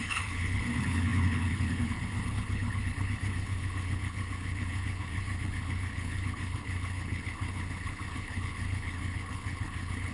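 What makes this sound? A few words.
motorcycle engine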